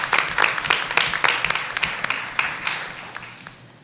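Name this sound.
applause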